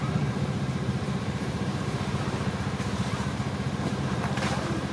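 An engine running steadily at idle, a low even hum with a few faint clicks over it.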